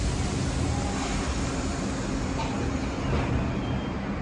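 New York City subway train running, a steady rumble of wheels and motors on the track.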